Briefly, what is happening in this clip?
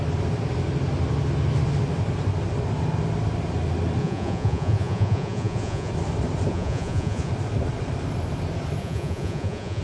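Cummins ISL9 diesel engine of a 2012 NABI 40-SFW transit bus running while under way, its sound swelling and easing several times as the bus pulls and coasts. The ZF Ecolife six-speed automatic transmission is almost inaudible.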